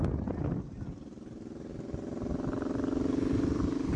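An engine drone that starts about a second in and grows steadily louder, holding one pitch. Wind rumbles on the microphone at first.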